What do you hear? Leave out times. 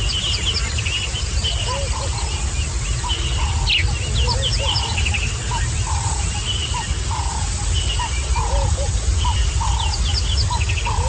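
Night chorus of calling frogs and insects at a waterhole.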